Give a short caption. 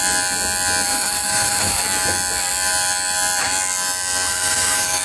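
Cordless electric pet clippers running steadily as they trim the hair out between a puppy's foot pads.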